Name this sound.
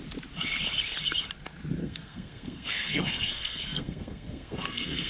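fishing reel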